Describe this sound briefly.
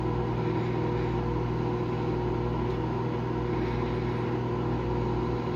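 Frigidaire over-the-range microwave oven running, a steady electrical hum with a faint low pulsing, while heating food in an aluminum tray with no arcing or sparking from the metal.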